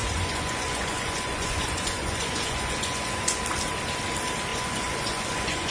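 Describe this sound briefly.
Steady rain falling, with scattered drops striking nearby surfaces as faint ticks. A faint thin steady tone runs underneath.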